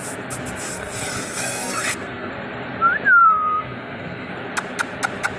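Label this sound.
kitten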